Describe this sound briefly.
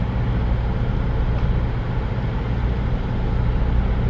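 Steady low mechanical drone, a deep hum held at a few fixed low pitches under an even noise, with no rise or fall.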